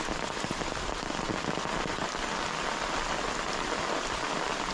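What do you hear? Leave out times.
Steady rain falling, with many sharp individual drop hits close to the microphone.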